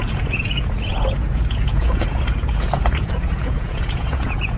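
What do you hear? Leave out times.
Ducklings peeping in short calls while they peck and dabble at wet water spinach leaves and stems, with a patter of small wet clicks and rustles.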